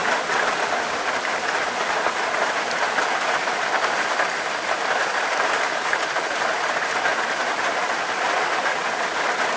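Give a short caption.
Heavy storm surf from a typhoon breaking on rocks and churning white water, a steady rush of noise with no single crash standing out.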